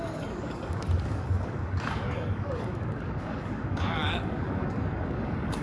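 A few brief, faint snatches of people's voices over a steady low rumble.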